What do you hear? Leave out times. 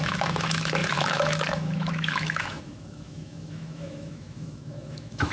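Hands crumbling wet sand cement in a basin of water, with splashing and sloshing.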